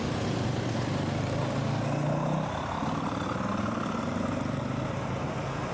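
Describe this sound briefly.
Diesel trucks labouring up a steep mountain road and passing close by, engines working hard under load, their note rising and falling as they pull through the bends.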